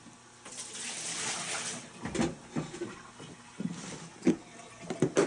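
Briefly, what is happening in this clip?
Chicken pieces being dropped into a plastic tub of seasoned flour with a few knocks.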